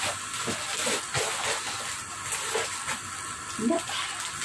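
Gift packaging rustling and crinkling in scattered short strokes as a gift is handled and unwrapped, over a steady hiss.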